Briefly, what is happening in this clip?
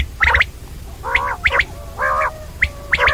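Quail calling the 'wong wong' call: a dense run of short, repeated, overlapping calls.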